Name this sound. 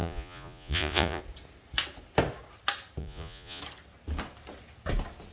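footsteps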